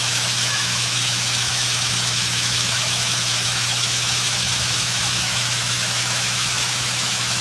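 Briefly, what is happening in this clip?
Water of a man-made stone waterfall pouring and splashing onto stacked stones, a constant even rush, with a steady low hum underneath.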